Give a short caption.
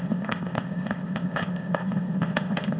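Underwater ambience: a steady low hum overlaid with dense, irregular crackling clicks.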